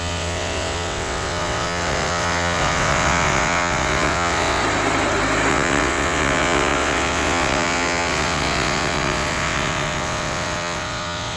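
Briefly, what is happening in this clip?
Case 446 garden tractor's engine running steadily under load, with the rush of its front-mounted snowblower throwing snow; the rushing swells and eases over the stretch.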